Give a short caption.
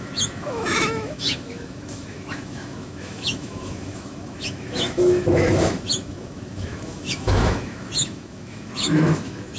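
Seal point Siamese kitten calling at birds outside the window: short meows and chirps, about five calls spread out with pauses between them.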